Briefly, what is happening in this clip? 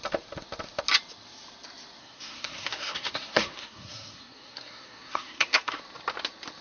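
A screw being driven home with a screwdriver.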